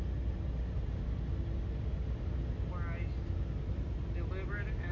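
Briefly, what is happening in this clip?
Steady low drone of a semi truck's engine and road noise heard inside the cab while driving, with a voice heard faintly in places over it.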